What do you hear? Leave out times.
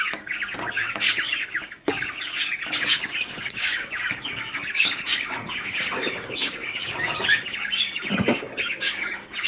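Several cockatiels chattering, squawking and calling without a break, the dense twittering of a flock, over a faint steady hum.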